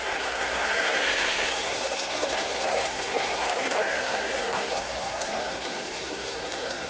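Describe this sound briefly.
N gauge model train running on its track.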